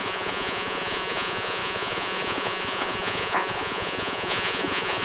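Electric stand mixer running steadily at speed, beating butter and sugar until light and creamy for shortbread dough.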